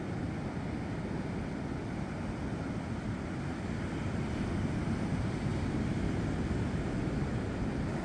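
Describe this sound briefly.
Sea waves breaking on a sandy beach.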